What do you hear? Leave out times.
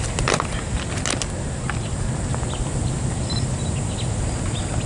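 Distant low rumble of the 2-8-0 steam locomotive Southern Railway #630 working toward the camera, unseen behind the trees, with a few sharp clicks scattered through it.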